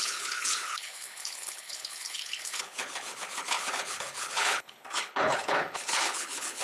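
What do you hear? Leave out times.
Tap water running into a stainless steel sink as a small axe head is rinsed under it.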